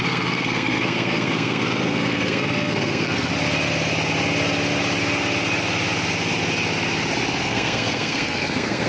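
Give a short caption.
Single-cylinder diesel engine of a công nông farm cart running steadily as the cart works through mud.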